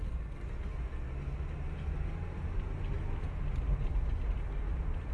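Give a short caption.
Car cabin noise picked up by a dashcam's built-in microphone while driving in traffic: a steady low rumble of engine and tyres on the road.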